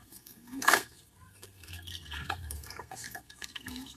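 Split firewood sticks knocking and clacking against each other as they are picked up and stacked by hand: one sharper knock about a second in, then lighter scattered clicks.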